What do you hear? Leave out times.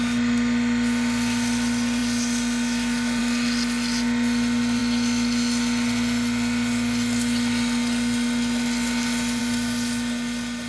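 Mini wood lathe motor running steadily with a hiss as sandpaper is held against the spinning pen blanks.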